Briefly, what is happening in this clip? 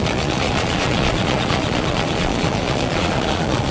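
A cotton chamois wrapped over the fingertips rubs in small circles over the wax-polished leather toe of a shoe. The chamois is dampened with water and a little wax polish to glaze a mirror shine. The result is a faint, even rubbing made of quick repeated strokes.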